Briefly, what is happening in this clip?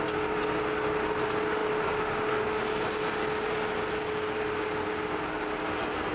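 Large metal spinning lathe running with a big sheet-metal dish turning on its form while a hand lever tool presses the metal over it: a steady mechanical drone with two steady hum tones.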